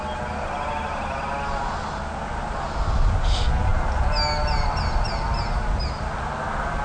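Open-air ambience: a bird gives a quick run of about six falling high chirps past the middle, over a steady background murmur, with a low rumble that swells about three seconds in.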